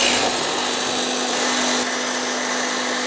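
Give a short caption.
Benchtop drill press running with a steady motor whine, drilling holes into an aluminium extrusion profile.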